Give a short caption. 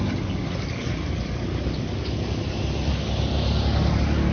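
Muddy rainwater trickling and pouring steadily through the barred openings of a concrete culvert as it drains.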